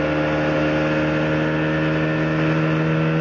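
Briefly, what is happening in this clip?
Motorboat outboard engine running steadily under way.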